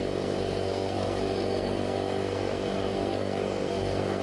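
Small Yamaha outboard motor on a bumper boat running steadily at close range, holding an even pitch.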